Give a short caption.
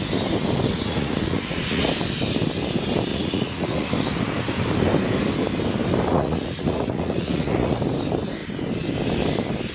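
Natural gas rushing out of a gas-storage cavern wellhead under pressure.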